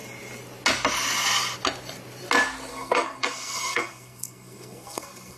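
A bowl knocking and clinking against a stone countertop, about seven sharp knocks spread over a few seconds, the loudest a little past halfway.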